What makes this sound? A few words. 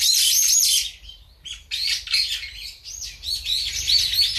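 songbird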